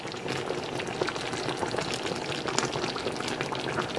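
Thick sweet and sour sauce simmering in a pan around fish slices, bubbling steadily with many small pops.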